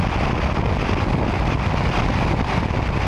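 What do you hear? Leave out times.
Steady wind rush and road noise of a touring motorcycle cruising at highway speed, with wind buffeting the microphone.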